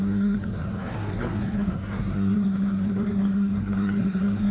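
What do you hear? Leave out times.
Electric motor and propeller of a small solar-powered model plane running steadily in flight, heard from on board with wind rushing over the microphone.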